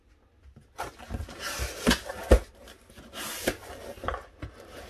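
Cardboard shipping box being opened by hand: flaps pulled back and cardboard scraping and rubbing, starting about a second in, with a few sharp knocks, the loudest about two and a half seconds in, as the boxed lower receiver inside is handled.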